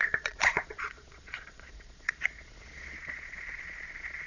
Sound effects > Objects / House appliances
Opening a can of coke followed by the fizz.